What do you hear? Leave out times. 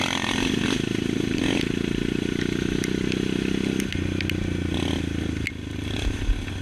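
Honda CRF 230F dirt bike's single-cylinder four-stroke engine running under way.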